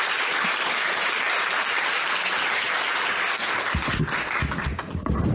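Audience applauding in a lecture hall, thinning out near the end. From about three and a half seconds in, low thumps and knocks are heard as the lectern microphone is handled.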